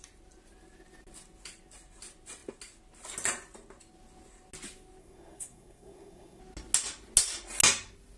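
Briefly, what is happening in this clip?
Bicycle parts being taken apart with small metal hand tools, a hex socket driver and a chain breaker: a string of sharp clicks and light metallic clinks.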